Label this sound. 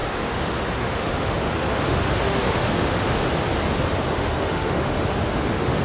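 rushing noise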